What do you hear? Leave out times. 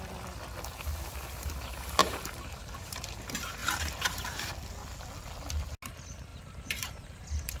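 Duck curry boiling in a metal wok over a fire: a bubbling hiss.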